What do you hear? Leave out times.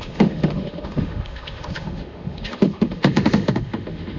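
Irregular knocks and bumps against a plastic kayak hull.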